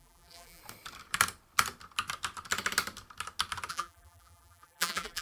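Typing on a computer keyboard: rapid runs of key clicks starting about a second in, a short pause, then more typing near the end.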